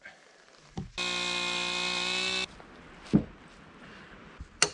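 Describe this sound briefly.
A power tool running in two short bursts.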